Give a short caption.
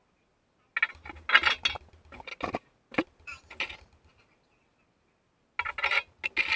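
Small metal hardware on a bench's cast-iron end clinking and rattling as it is handled and fitted, in four short spells of quick clicks and clinks.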